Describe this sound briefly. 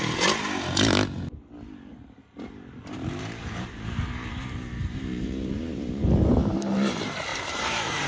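Dirt bike engine revving hard.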